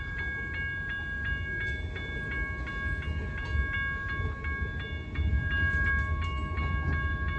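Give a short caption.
Freight train of covered hopper cars rolling past at a grade crossing: a continuous low rumble of wheels on rail.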